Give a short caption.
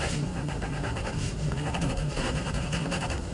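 Wooden graphite pencil scratching on paper in many quick, short strokes, sketching the branches of a small pine tree.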